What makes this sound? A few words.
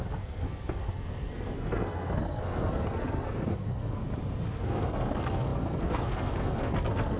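wind noise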